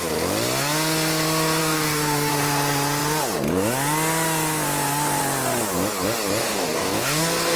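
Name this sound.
chainsaw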